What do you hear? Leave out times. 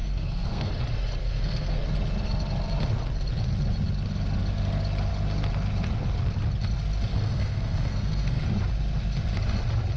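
Ural sidecar motorcycle's boxer-twin engine running steadily as the rig rides through snow.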